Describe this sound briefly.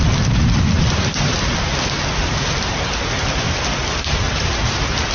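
Rain falling steadily.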